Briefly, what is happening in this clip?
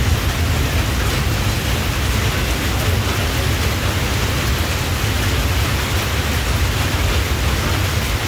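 Steady, even rushing noise with a low rumble underneath, unchanging throughout.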